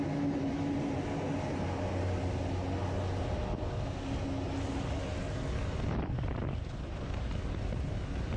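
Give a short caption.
Engine of a small Ferrari-styled speedboat running at speed on the sea, with wind buffeting the microphone and water rushing past the hull.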